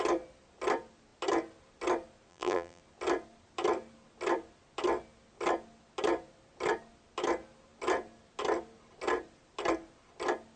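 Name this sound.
clock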